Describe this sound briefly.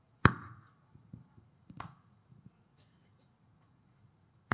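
Sharp single clicks made by hand close to the ear, as in a hearing test of an ear being checked after years of deafness with the other ear held shut.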